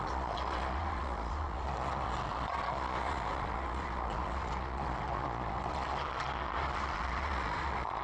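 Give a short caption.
Ice hockey rink sound: a steady low hum with a hiss of skates on ice, broken by several sharp clacks of sticks and puck.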